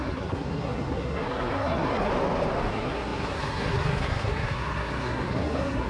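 Street traffic: cars and a scooter passing close by on the road, a steady rush of tyre and engine noise that swells about two seconds in and again around four seconds.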